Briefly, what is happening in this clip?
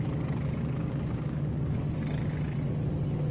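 Side-by-side UTV engine running steadily as it drives a mud trail.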